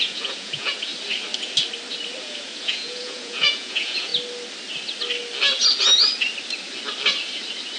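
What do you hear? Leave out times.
Birds singing and chirping over one another in many short high calls and trills. Now and then a lower call comes in runs of short repeated notes.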